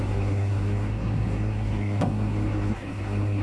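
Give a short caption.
JCB 3DX backhoe loader's diesel engine running steadily while it digs soil and loads it into a tractor trolley, with scattered knocks from the bucket and arm.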